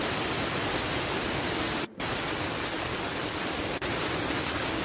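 Butterfly stainless-steel pressure cooker venting steam through its weighted whistle valve: a loud, steady hiss, with a brief break about two seconds in. It is one of the whistles counted to time the cooking under pressure.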